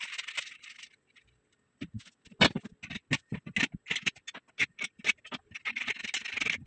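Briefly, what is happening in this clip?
Steel bed-frame rails being handled and fitted together: irregular metal scraping, clinking and knocking.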